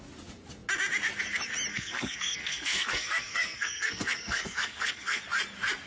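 Hearty, high-pitched laughter in rapid bursts of several a second, breaking out about half a second in, after a brief knock.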